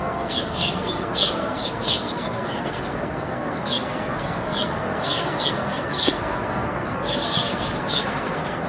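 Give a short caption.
Small birds chirping over and over in short, sharp notes, a few at a time in quick runs, over a steady rush of background noise.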